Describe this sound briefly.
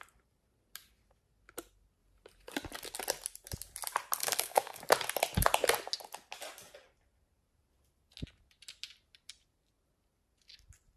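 Thin plastic of a toy makeup tray crinkling and crackling as small glitter pots are pressed and pulled out of it.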